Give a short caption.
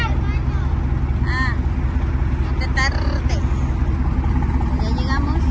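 A vehicle engine running steadily at idle, a continuous low drone, with people's voices talking over it on and off.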